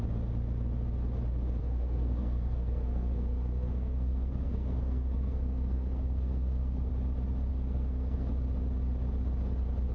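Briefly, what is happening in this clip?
Piston engine and propeller of a light single-engine airplane droning steadily, heard inside the cabin.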